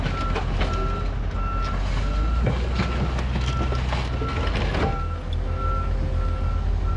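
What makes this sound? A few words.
backup alarm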